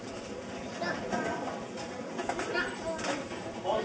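Murmured chatter of a seated audience in a hall: several voices talking quietly and overlapping, with a brief louder sound right at the start.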